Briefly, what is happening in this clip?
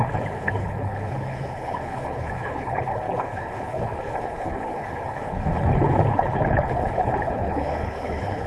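Underwater scuba ambience.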